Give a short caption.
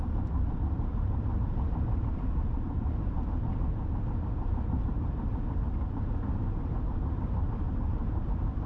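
Steady low road noise of a car driving at highway speed, heard inside the cabin: tyre and engine noise that holds even throughout.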